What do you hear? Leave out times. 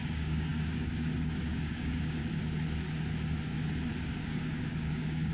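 Motorboat engine running steadily under way, with water and wake rushing along the hull.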